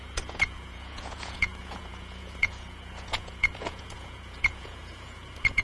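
Short sharp beeps, evenly spaced about once a second, typical of a radio telemetry receiver picking up a wolf radio collar's transmitter pulse, with a few softer handling clicks in between.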